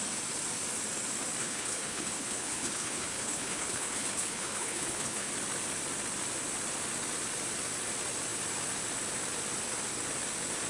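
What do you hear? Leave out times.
Gas-engine-driven portable bandsaw mill running under load as its blade saws a slab off a white ash log: a loud, even, unchanging noise with a strong high hiss.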